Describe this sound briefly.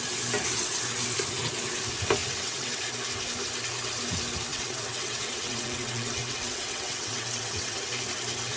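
Chicken pieces frying in oil in a nonstick wok, a steady sizzle.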